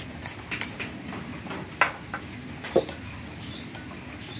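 Metal spoon clinking and scraping against a ceramic bowl as chili is spooned into fish-sauce dipping sauce and stirred: small scrapes, then two sharp clinks about a second apart. A faint high insect trill comes in near the end.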